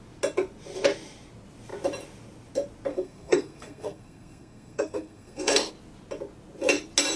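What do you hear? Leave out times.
Socket wrench clicking and clinking against metal in irregular short bursts while the main bearing cap nuts are loosened on an antique hit-and-miss engine.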